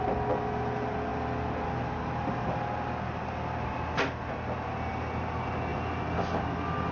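Diesel railcar running along the line, heard from the driver's cab: a steady engine and running-gear drone with a low hum and a faint held whine. A single sharp click sounds about three and a half seconds in, and a weaker one a couple of seconds later.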